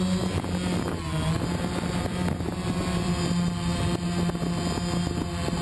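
DJI Phantom quadcopter's motors and propellers humming steadily in a hover, heard up close from the GoPro mounted on it. The pitch wavers slightly about a second in as the motors adjust.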